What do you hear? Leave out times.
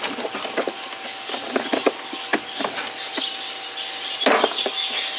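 Several sharp plastic clicks and knocks as the battery cover inside the Suzuki Burgman 400's glove compartment is handled and taken off.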